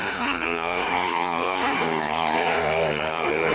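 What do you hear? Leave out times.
Gasoline-engined radio-control model airplane flying, its engine note rising and falling in pitch as it swoops and passes.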